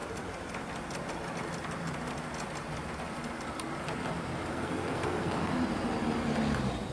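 Model Class 158 diesel multiple unit running along the track toward the camera: a motor hum and rumble with quick clicks of wheels over rail joints, growing louder, then dropping away sharply near the end.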